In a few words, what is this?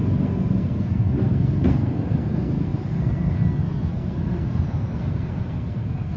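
jet airliner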